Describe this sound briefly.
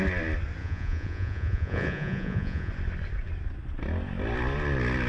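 Motocross bike engine heard on board while riding a dirt track, revving up and dropping back several times as the throttle opens and closes, over heavy wind rumble on the microphone.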